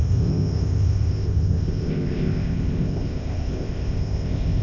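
2017 Chevy Silverado pickup driving on pavement, heard from a camera mounted beside the rear wheel: a steady, loud low rumble of tyre and road noise.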